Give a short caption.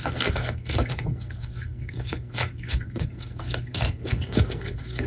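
A deck of tarot cards being shuffled by hand, cards slid and dropped from one hand onto the pack.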